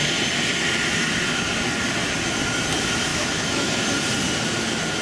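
Jet aircraft engines running steadily: an even rushing noise with a faint high whine that holds without change.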